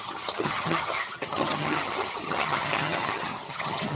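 Children splashing and kicking in an above-ground swimming pool: a continuous churn of irregular water splashes.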